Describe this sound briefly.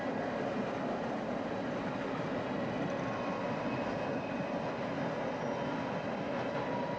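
Freight train of coal hopper cars rolling past close by: a steady rumble and clatter of steel wheels on the rails. Thin, high wheel squeal comes and goes throughout.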